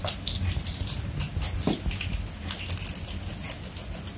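Degu nibbling a fresh basil leaf: faint, quick, irregular crisp clicks of chewing.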